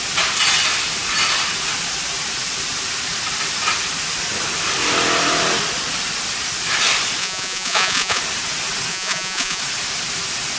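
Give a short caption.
Car-body assembly line running: a steady hiss of machinery.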